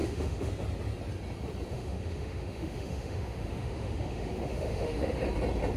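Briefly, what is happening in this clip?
Freight cars of a passing Norfolk Southern train rolling by, their steel wheels running steadily on the rails with a clickety-clack over the rail joints.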